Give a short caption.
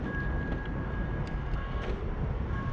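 Wind rushing over the microphone of a moving head-mounted action camera, with rumble from riding over pavement.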